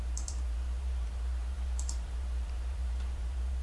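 Computer mouse clicks: two sharp press-and-release clicks about a second and a half apart, then a couple of fainter ticks, over a steady low electrical hum.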